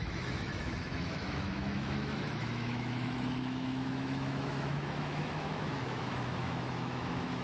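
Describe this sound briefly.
Road traffic: passing car and truck engines running over steady tyre and road noise, their hum rising and falling in pitch as vehicles go by.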